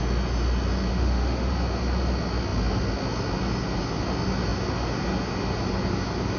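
A steady low mechanical drone with a faint hum. Its deepest part is strongest for the first couple of seconds, then eases a little.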